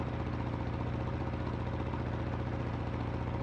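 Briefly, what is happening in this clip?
Buell Blast's single-cylinder engine idling steadily while warming up.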